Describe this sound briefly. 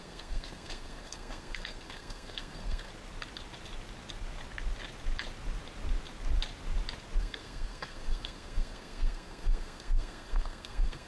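Horse walking over rocky, brushy ground, heard close up from its own saddle.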